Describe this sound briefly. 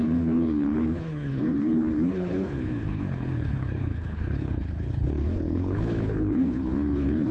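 KTM four-stroke motocross bike's single-cylinder engine revving hard under load, its pitch climbing and falling again and again as the throttle is opened and closed.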